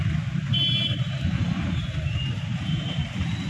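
Traffic noise: a steady low rumble of engines, with a short vehicle horn beep about a second in.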